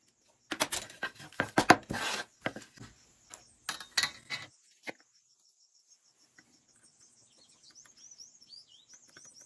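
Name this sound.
drill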